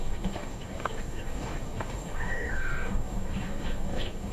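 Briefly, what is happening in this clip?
Footsteps crunching on a dry dirt trail and leaf litter.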